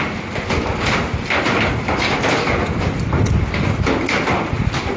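A small wood fire burning in a metal bucket in the rain: irregular sharp pops and ticks, a few a second, over a low hiss. One louder pop comes about four seconds in.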